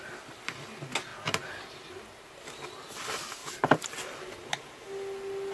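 Scattered small clicks and taps as a small carving tool works and a linoleum block is handled, the loudest about three and a half seconds in. A steady hum starts about four and a half seconds in.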